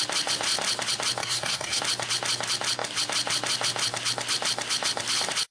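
Rapid, even clicking, about eight clicks a second, over a low steady hum; it cuts off suddenly near the end.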